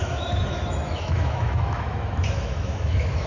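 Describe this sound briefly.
Basketball game sounds in a gym: a ball bouncing on the court among scattered thuds and knocks, with voices in the background.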